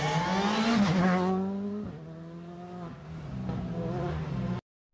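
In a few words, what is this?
rally car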